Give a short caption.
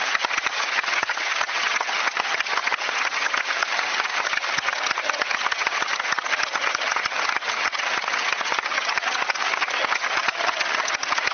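Large stadium crowd of football supporters applauding, a dense unbroken clatter of clapping that holds steady throughout.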